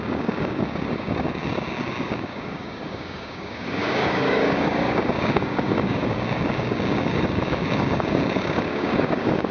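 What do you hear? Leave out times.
KTM 990 SMT's V-twin engine running under way, mixed with wind rushing over the microphone.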